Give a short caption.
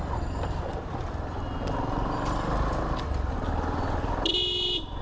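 Busy street traffic heard from a moving motorcycle: a steady engine and road rumble.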